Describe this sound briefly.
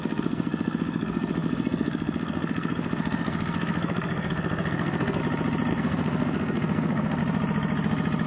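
Two-wheel walking tractor's single-cylinder diesel engine running steadily under load as it drags a trailer through deep mud.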